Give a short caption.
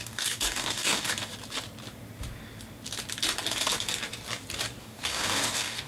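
Sealed trading-card pack wrappers being torn open and crinkled by hand, one pack after another.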